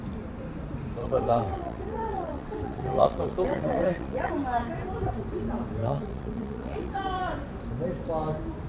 Meljska cesta, Maribor, Slovenia - corners for one minute
one minute for this corner: Meljska cesta 72